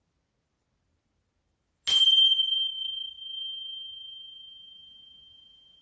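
A small metal chime struck once about one and a half seconds in, ringing on one clear high tone and fading away over about four seconds.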